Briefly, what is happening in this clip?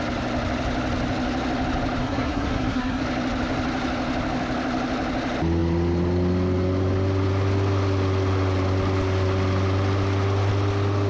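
Tractor engine running the rebuilt Vermeer hay cutter on a test run after its drive pod was reassembled.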